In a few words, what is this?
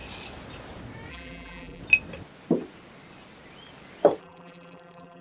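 clay pot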